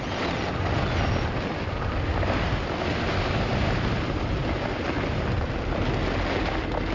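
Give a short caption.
Microburst storm wind gusting hard, rumbling against the microphone, with a steady hiss of wind-driven rain and spray.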